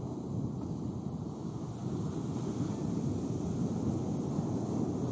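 Sea surf breaking and washing up the beach, a steady rushing that swells a little louder about one and a half seconds in.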